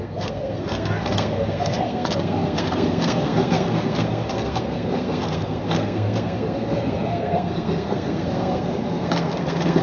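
Outdoor crowd murmur over a steady low rumble, with scattered short clicks and knocks.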